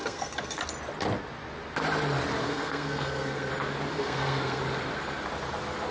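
Ford Focus hatchback: a few small clicks and rattles, then its door shut with one sharp thud about a second in, and from about two seconds in the engine running steadily at idle with a low drone.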